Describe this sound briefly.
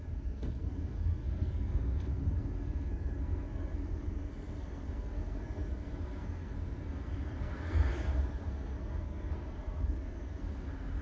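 Road noise inside a moving car on a rain-wet road.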